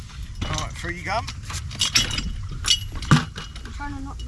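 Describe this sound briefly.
Wind rumbling on the microphone, with a few sharp clinks and knocks.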